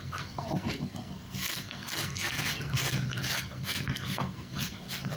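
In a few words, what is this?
dog chewing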